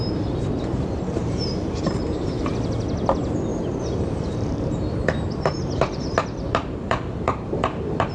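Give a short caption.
Wooden stakes being driven into the ground with a hatchet.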